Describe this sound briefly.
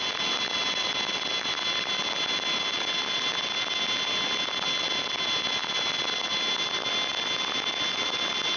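Yamaha outboard motor running at high speed with a steady high whine, nearly buried under loud rushing wind and spray noise on the microphone.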